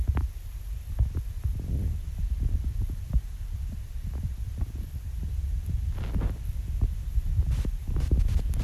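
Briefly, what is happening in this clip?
Uneven low rumble of wind buffeting a phone microphone, with a few light handling clicks.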